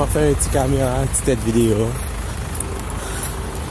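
A man's voice talking for about two seconds over a steady low hum of road traffic, then the traffic hum alone.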